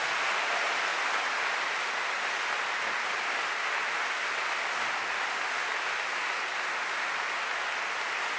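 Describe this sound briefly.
Large audience applauding.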